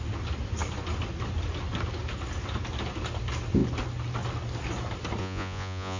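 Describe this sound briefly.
Steady rain pattering, a dense run of small drop taps over an even hiss.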